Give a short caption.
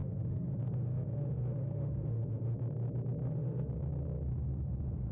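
Yamaha MT-07's 689 cc parallel-twin engine running at low revs under a rider in slow city traffic.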